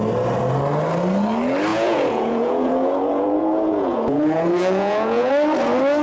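BMW M car launching for a drag run: its revs are held steady for a moment, then the engine climbs hard in pitch through the gears, with a quick drop at each upshift, about three shifts.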